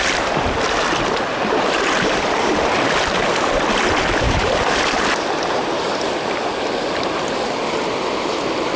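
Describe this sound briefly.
Shallow river current rushing steadily over a rocky bed.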